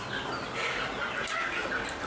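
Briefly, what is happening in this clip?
Chopsticks clicking against a plate while noodles are eaten close to a lapel microphone, over chickens clucking in the background throughout.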